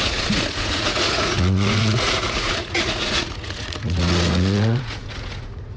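Clear plastic wrapping crinkling and rustling as it is pulled off a stainless-steel motorcycle exhaust pipe, dying down near the end.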